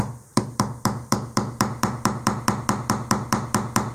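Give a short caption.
Small claw hammer tapping a metal pin into an aluminium part set on a wooden block.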